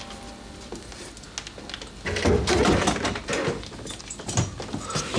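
A door and its barred metal gate being handled: a few small clicks, then from about two seconds in a run of irregular knocks and rattles.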